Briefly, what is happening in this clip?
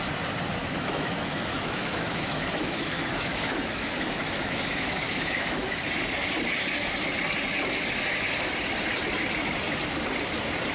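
Passenger train running along the track.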